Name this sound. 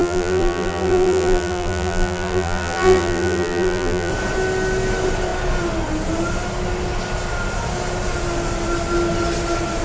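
machine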